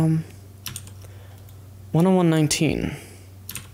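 A man's wordless voiced sounds: a held hum right at the start and a second, shorter hum about two seconds in, with a few faint computer-keyboard key clicks between them over a steady low electrical hum.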